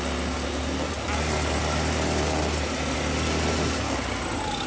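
ATV engine running while riding, a steady low drone that gets louder about a second in.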